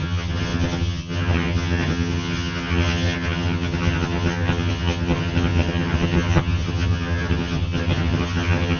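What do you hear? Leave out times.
Steady rushing noise with dense crackling through it and a gusty low rumble of wind on the microphone, without a break.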